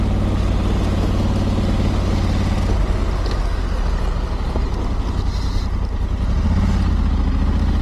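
2022 Honda Africa Twin DCT's parallel-twin engine running steadily at cruising speed on a gravel road, with a low even hum and wind and road noise. The engine note rises a little near the end.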